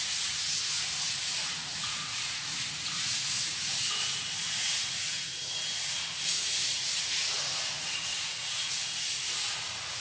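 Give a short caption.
A chalkboard duster rubbing across a chalkboard in repeated back-and-forth strokes, wiping off chalk writing.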